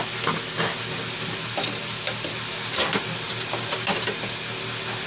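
Scattered light clicks and taps as a graphics card is handled and fitted into an open desktop PC case, the card and its parts knocking against the case.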